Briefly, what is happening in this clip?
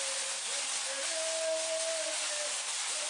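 Patangome shakers (metal-disc shakers filled with seeds) rattling in a steady, dense hiss, with voices singing long held notes over it.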